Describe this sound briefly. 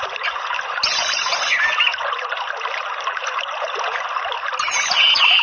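Orange-headed thrush giving short, high, chattering 'ngeriwik' calls, the type played as a lure to set a kept thrush singing.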